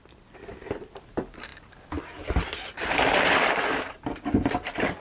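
Hands rummaging in a cardboard shipping box full of boxed figures: packaging rustling and crinkling, loudest for about two seconds in the middle, with scattered light knocks of boxes being handled before and after.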